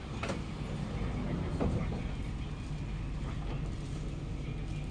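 Metro train doors shutting with a knock about half a second in and a louder knock near two seconds, then the Kawasaki-CRRC Sifang C151A electric train starting to pull away with a steady low rumble.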